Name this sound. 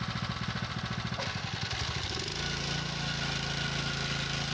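power weeder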